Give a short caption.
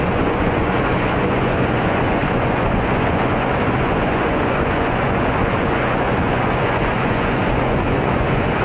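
Honda Pridor 100cc single-cylinder four-stroke motorcycle engine running at a steady cruise, under heavy wind rush on the microphone.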